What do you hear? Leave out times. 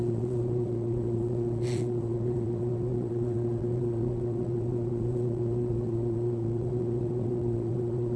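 Steady room hum with a constant low tone under an even hiss, like a ventilation unit running.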